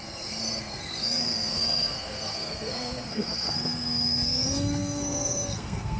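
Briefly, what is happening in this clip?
Electric motor of a radio-controlled model airplane in flight, its high whine rising and falling in pitch as the throttle changes.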